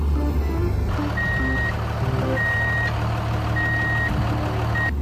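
Truck reversing alarm beeping four times, a little over a second apart, over truck engine noise; the truck sound starts about half a second in and cuts off suddenly near the end.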